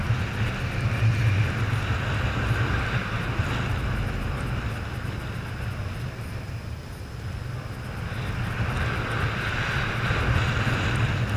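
Wind rushing over a GoPro camera's microphone in paraglider flight: a steady low rumble with a hiss that swells and eases, growing louder near the end. A short knock comes right at the start.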